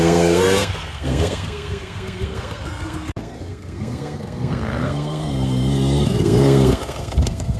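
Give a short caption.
Off-road motorcycle engines revving hard, their pitch rising and falling again and again as the bikes churn through deep, soft snow, with several abrupt jumps from one bike to another.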